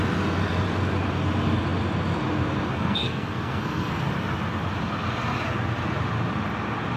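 Passing road traffic: auto-rickshaws, motorcycles and cars driving by, a steady mix of engine and tyre noise. A brief high chirp about three seconds in.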